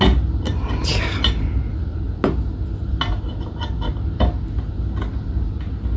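Allen wrench clicking and scraping in a hex screw head on the metal stand plate: light, irregular metallic clicks with a short scrape about a second in. The supplied wrench is a poor fit and won't catch in the screw.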